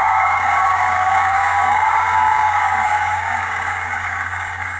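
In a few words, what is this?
crowd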